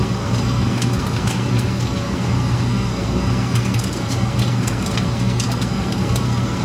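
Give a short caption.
A steady low hum, with scattered faint clicks and plastic crinkling as pickled rakkyo shallots are squeezed from a plastic pouch onto a plate.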